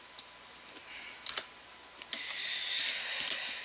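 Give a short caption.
Computer mouse clicks and keyboard key presses: scattered single clicks.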